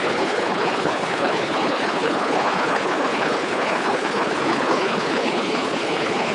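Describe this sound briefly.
Fils river in flood: fast, muddy high water rushing and churning over a weir, a steady, unbroken rush of water.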